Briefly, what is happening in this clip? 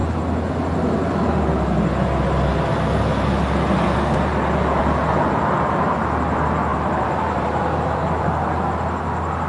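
A car passing along the street.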